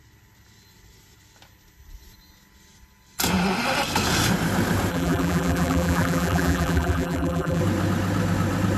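Evinrude E-TEC G2 200 HP two-stroke V6 outboard starting about a third of the way in: it fires at once with a brief burst, then settles into a steady idle.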